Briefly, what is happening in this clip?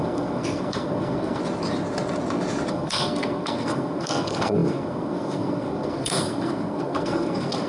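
Push-pins of a stock Intel CPU cooler being pressed into the motherboard holes, snapping home with a handful of sharp, widely spaced clicks as they lock the heatsink fan in place.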